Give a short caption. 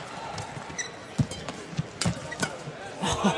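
Badminton rally.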